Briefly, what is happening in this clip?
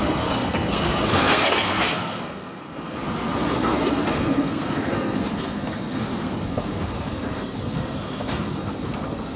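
Loaded freight cars rolling slowly on jointed rail, the wheels clacking over the rail joints in a steady run of knocks.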